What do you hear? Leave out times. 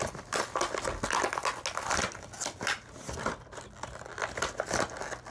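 Tech Deck fingerboard packaging being opened by hand.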